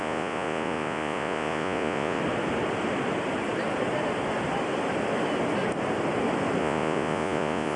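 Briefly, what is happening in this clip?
Steady rushing of surf and wind, with an even level and no distinct wave breaks.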